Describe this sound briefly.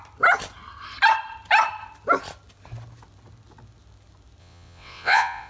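Cavalier King Charles spaniel puppy barking: short, sharp, high barks in quick runs of two to four, with brief pauses between the runs.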